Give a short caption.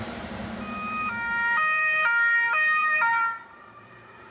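Two-tone emergency siren alternating between a high and a low note.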